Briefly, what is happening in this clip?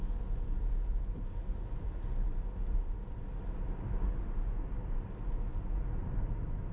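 Road and tyre noise on wet pavement inside the cabin of a Tesla Model S Plaid. It is subdued while the car creeps along slowly, with a few soft knocks.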